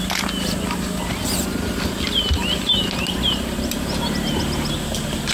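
Leopard feeding on an impala carcass: irregular crunching and tearing clicks as it eats, the strongest just before the end. Short, repeated falling bird chirps sound in the background around the middle.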